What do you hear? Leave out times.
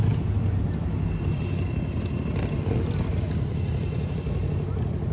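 Road traffic: cars moving and idling on a street, with steady low rumbling.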